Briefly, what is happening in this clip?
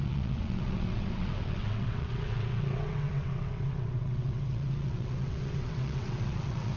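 Engines of 4x4 off-road vehicles labouring through mud, their pitch rising and falling as the drivers rev.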